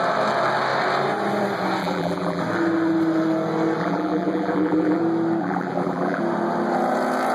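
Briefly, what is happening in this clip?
A field of Pro 4 race cars lapping the oval, several engines running at once, rising and falling in pitch as they accelerate down the straights and lift for the turns.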